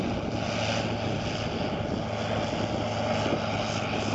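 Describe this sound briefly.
Diesel engine of a slash grinder running steadily under load while grinding brush and slash, a constant low drone.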